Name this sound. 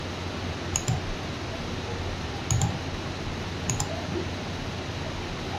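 computer mouse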